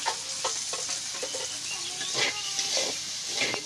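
Sliced pointed gourd (potol) sizzling as it fries in a metal wok, with a flat metal spatula scraping and clinking against the pan as it is stirred every second or so.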